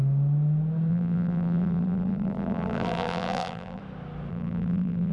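BMW E90 M3's 4.0-litre V8 accelerating, heard from inside the cabin: the revs climb for about three seconds and break off with a short rasp near the middle. The engine then picks up again with its pitch slowly falling.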